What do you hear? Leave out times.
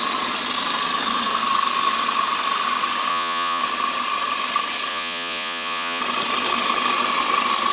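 Giddings & Lewis PT1800 CNC horizontal boring mill running a program, its spindle turning at about 1,500 rpm: a steady hiss with machine noise underneath.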